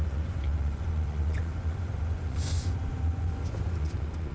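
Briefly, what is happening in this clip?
Steady low rumble of a moving vehicle heard from inside the cab: engine and road noise.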